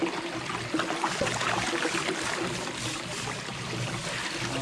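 Running water of a small stream, trickling steadily.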